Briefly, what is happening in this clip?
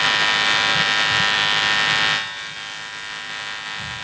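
Steady electrical buzz and hum from the stage sound system, a drone with many overtones.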